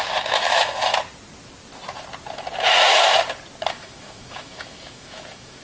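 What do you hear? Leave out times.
Knock-off LEGO Technic-style plastic building pieces being handled and pressed together: scattered sharp plastic clicks and small knocks.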